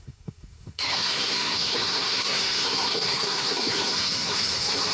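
A few soft knocks of plastic plant cups being handled, then about a second in a steady rushing of running water starts suddenly and goes on evenly.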